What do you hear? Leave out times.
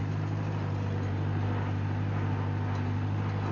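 1958 Cockshutt 540's four-cylinder flathead engine running steadily as the tractor drives across the field, heard from the driver's seat.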